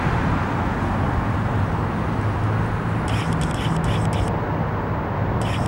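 Steady outdoor background noise of traffic, a low rumble and hiss, with short spells of faint crackling clicks about three seconds in and again near the end.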